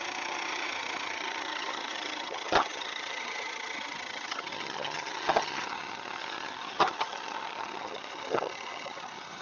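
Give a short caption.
Stones being laid one on another to build up a ditch embankment.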